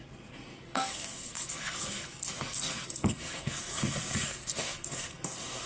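Wooden spoon stirring oats, sliced almonds and syrup in a stainless steel mixing bowl: a steady scratchy rustle of the oats with scattered light knocks of the spoon against the bowl. Two sharp clicks come before it, at the start and about a second in, when the stirring begins.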